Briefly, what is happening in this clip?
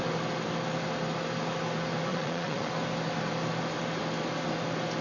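Whirlpool-built Hampton Bay 25-pint dehumidifier running: its fan blowing with a steady hum, the reciprocating compressor very quiet beneath it. The compressor has just come under load and is still building head pressure after long disuse.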